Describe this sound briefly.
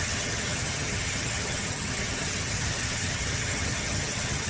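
Hwacheon G1 graphite CNC machining centre running, with a small end mill on its high-speed spindle cutting a graphite block: a steady mechanical noise over a low hum.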